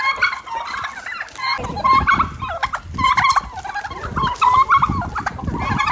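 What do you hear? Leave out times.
A flock of domestic turkeys and chickens calling continually as they crowd round to be fed, many short calls overlapping.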